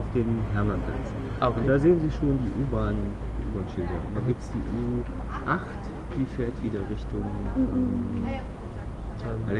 Berlin: Vermessungspunkt Maybachufer / Bürknerstraße - Klangvermessung Kreuzkölln ::: 02.07.2010 ::: 01:45
Berlin, Germany